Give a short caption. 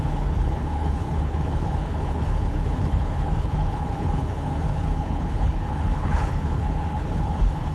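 A truck's engine and road noise heard from inside the cab while it drives along at a steady speed: an even low drone with a thin, constant tone over it.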